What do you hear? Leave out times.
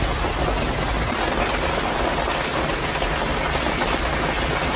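Rain falling on the cover of a balcony-railing succulent house.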